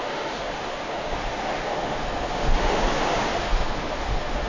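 Ocean surf breaking and washing up a sandy beach, a steady rush that swells louder about halfway through, with wind rumbling on the microphone.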